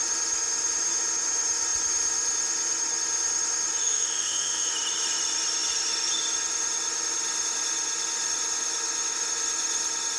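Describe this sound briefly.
An industrial lathe turning brass.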